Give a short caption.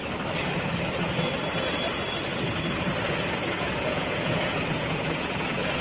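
Tractor's diesel engine running steadily at low speed while pulling a loaded trailer.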